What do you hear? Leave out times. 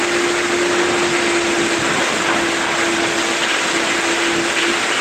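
Wet-dry shop vacuum running steadily: a constant rushing hiss with a steady hum underneath.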